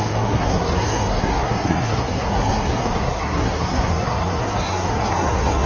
Berlin Dresdener Str, Waldemarstr. - starlings on construction cranes
100s of starlings on the cranes, from another perspective, a few steps back. also sounds from the surrounding houses, saturday early evening.